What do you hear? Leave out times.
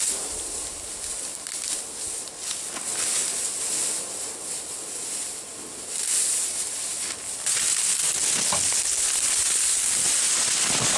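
Dry grass rustling and crackling as it is grabbed and pulled up by hand, with a few sharp snaps of stems.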